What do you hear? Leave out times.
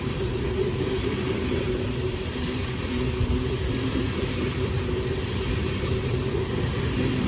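Freight train tank cars rolling past close by: a steady rumble of steel wheels on rail with runs of clickety-clack over the rail joints.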